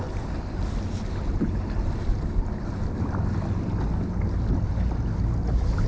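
Wind buffeting an action camera's microphone in a low, steady rumble, with water lapping around a kayak and a few faint ticks. Near the end the sound cuts out briefly after a short sharp noise.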